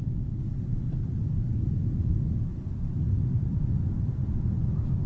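Low, steady rumbling hum: the creepy background drone of a horror short film's soundtrack.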